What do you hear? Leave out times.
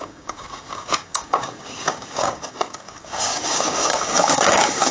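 Hard plastic charger casing and parts being handled and fitted together: irregular clicks, knocks and scrapes.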